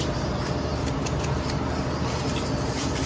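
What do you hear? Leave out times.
A steady low engine rumble runs throughout. Faint short scrapes and hisses from the spray-paint work sit on top of it.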